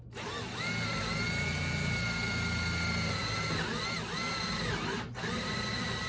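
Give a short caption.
Cordless drill driving a long bit through a plywood template into a fiberglass boat transom to bore motor-bracket bolt holes.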